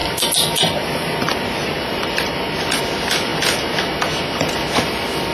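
Small clicks and taps of a toddler handling things at a plastic drawer unit: three sharp clicks close together about half a second in, then scattered lighter ticks.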